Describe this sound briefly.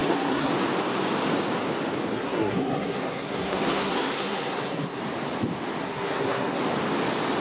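Sea waves breaking and washing against a rocky shore: a continuous rushing surf that swells and ebbs.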